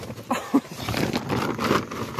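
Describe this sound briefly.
Plastic tarp rustling and crinkling in irregular bursts, with a few short sharp crackles.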